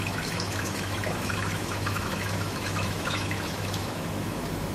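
Water squirted from a plastic wash bottle trickling faintly into a glass beaker of spore suspension to dilute it, over a steady low hum.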